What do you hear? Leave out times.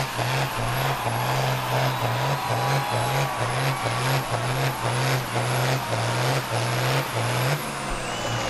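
Ford 7810 tractor's turbocharged 6.6-litre six-cylinder diesel at full power pulling a tractor-pulling sled. It runs loud with an even, rhythmic pulse and a high whine on top.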